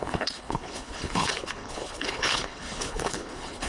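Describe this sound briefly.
Close-miked chewing of a small chocolate-covered ice cream bite: irregular crunchy cracks and crackles as the coating breaks between the teeth.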